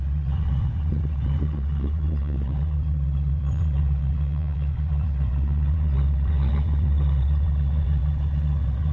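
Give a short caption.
Komatsu D20A crawler bulldozer's diesel engine running steadily.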